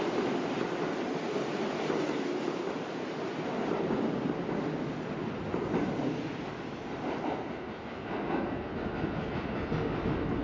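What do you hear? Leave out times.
Electric train running through the station, its wheels clattering over rail joints.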